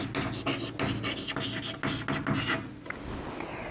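Chalk writing on a blackboard: a quick run of taps and scratches as each stroke is made, stopping about three seconds in.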